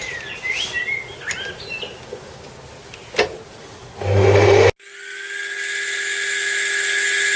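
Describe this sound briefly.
Small benchtop metal lathe: a few light clicks.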